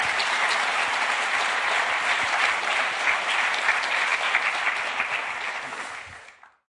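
Audience applauding: dense, steady clapping that fades away near the end.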